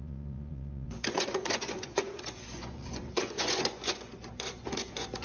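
Vinyl-record-style crackle and clicks over a low steady hum, the opening of a lofi track. The crackling turns dense and irregular about a second in.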